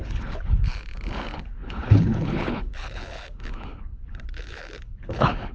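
Fishing reel under heavy load from a big fish pulling for the bottom: ratcheting clicks from the drag and the gears, in irregular spurts over a low rumble.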